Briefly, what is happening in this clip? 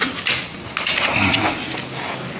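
Handling sounds of a Lenovo ThinkPad T430 laptop being turned over and opened: a few light clicks and knocks.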